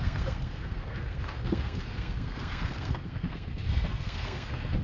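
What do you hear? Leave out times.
Wind buffeting the microphone with choppy water slapping against the hull of a Sea-Doo Fish Pro jet ski.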